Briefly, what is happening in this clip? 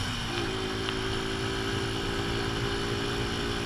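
AJS Tempest Scrambler's single-cylinder engine running under way at a steady cruise, its ignition timing set advanced, too far by the rider's own reckoning.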